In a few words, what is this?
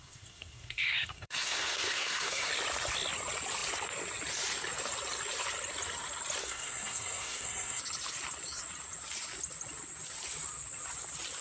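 frog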